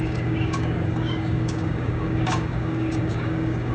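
A few light clicks and ticks from handling the miner's metal-framed cooling fan, with one sharper click about two and a half seconds in, over a steady low hum.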